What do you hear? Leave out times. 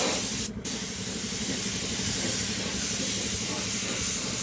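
Gravity-feed air spray gun spraying paint onto a tractor: a steady compressed-air hiss, broken by many short pauses as the trigger is let go.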